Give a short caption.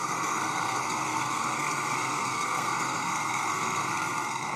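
Vehicle engine sounds in several separate stretches that switch abruptly.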